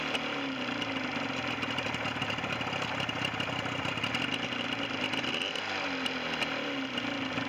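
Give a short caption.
Johnson 40 hp two-stroke outboard motor running steadily, revved up a few times with its pitch rising and falling back. It runs well after an extensive repair of a motor that had sat unused.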